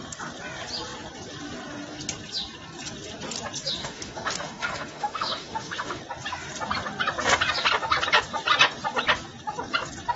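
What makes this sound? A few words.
chukar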